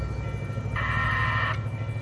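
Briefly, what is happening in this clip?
Grade-crossing warning bells ringing steadily while an approaching light rail train rumbles closer.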